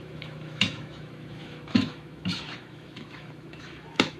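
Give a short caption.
A metal ladle stirring chicken pieces in sauce in an aluminium wok, scraping and knocking against the pan.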